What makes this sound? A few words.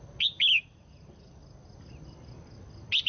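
bulbul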